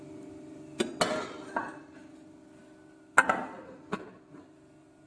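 A steel spoon knocks and scrapes against a nonstick pan a few times as the curry is stirred. Then a metal lid is set down on the pan with a ringing clank about three and a half seconds in, followed by a smaller knock.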